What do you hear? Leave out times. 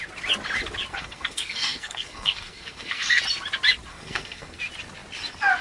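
Crested partridges (roulrouls) foraging, scratching and pecking in sand and bark chips, with many short, scattered chirping calls.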